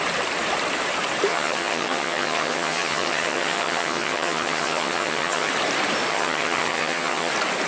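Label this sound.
stream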